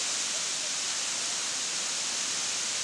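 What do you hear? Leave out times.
Two waterfalls pouring down rock ledges into a plunge pool: a steady, even rush of falling water with a bright hiss and no change in level.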